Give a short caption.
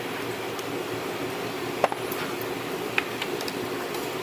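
Steady ventilation hum with a few sharp, scattered clicks of metal chopsticks and tableware against plates.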